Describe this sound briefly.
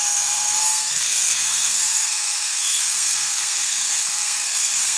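Table saw blade running and crosscutting a block of sapele in repeated passes to waste out a notch.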